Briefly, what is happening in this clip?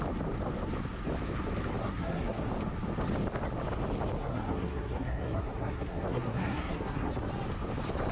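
Steady wind rush buffeting the microphone of a camera on a road bike moving at about 23 mph.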